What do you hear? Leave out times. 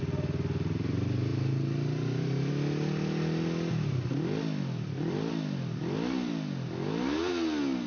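Yamaha MT-25 250 cc parallel-twin engine through a custom slip-on exhaust with an added inline silencer: idling.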